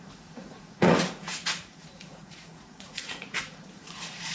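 Handling noise from a plastic oil bottle and funnel: one sharp knock about a second in, two lighter clicks just after, then faint clicks and soft rustling.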